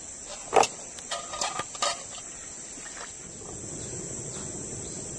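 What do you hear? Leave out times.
Steady high-pitched insect chorus.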